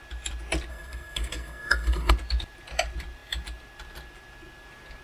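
Typing on a computer keyboard: irregular, faint keystrokes that stop about four and a half seconds in.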